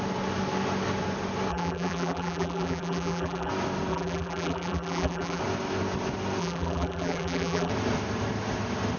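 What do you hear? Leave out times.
Tour boat's engine running steadily under way, a constant drone with the rush of water and wind over it.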